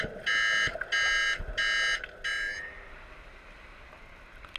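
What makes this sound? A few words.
underwater buzzer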